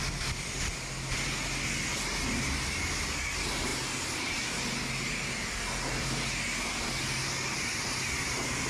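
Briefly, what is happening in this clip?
Touchless car wash spraying the car with high-pressure water jets: a steady hiss with a low hum underneath.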